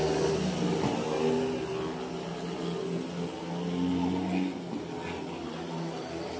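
Speedway motorcycles' 500 cc single-cylinder engines running hard around the track. The note shifts up and down as the bikes go through the bends.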